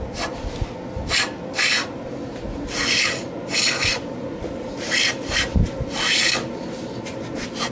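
Hand plane shaving the edge of a curly pecan slab: a series of pushed strokes, about eight, each a short hiss of the blade cutting, the last one longer near the end.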